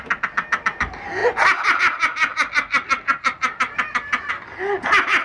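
A man laughing hard and without a break, in a fast run of short 'ha' bursts, about six a second, that cuts off abruptly near the end.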